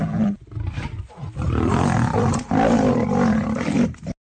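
Big cat roaring in several loud, deep bouts, with a short lull about a second in, cutting off suddenly near the end.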